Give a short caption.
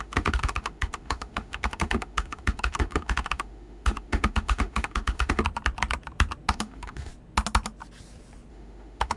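Mechanical keyboard typing.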